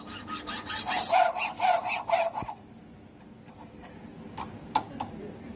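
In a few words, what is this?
file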